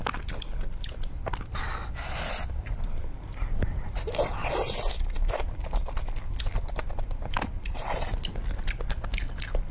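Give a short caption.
Close-miked eating sounds: noodles being slurped, and bites and wet chewing of soft braised pork belly.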